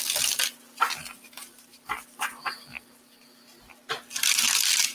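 A deck of oracle cards shuffled by hand: a burst of shuffling at the start and a longer one about four seconds in, with soft taps and clicks of the cards in between.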